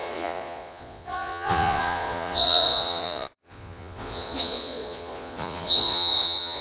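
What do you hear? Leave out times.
A basketball bouncing on an indoor court during a game, among many voices, all echoing in a large gym.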